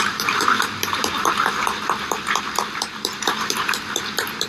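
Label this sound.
applause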